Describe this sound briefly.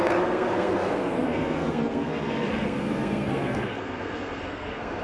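Several MotoGP racing motorcycle engines at high revs, their pitch rising as the bikes accelerate past.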